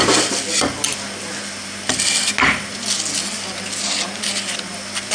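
Sharp clinks and knocks of metal tools and small objects being handled and set down on a workbench, three louder ones in the first three seconds and lighter ones after.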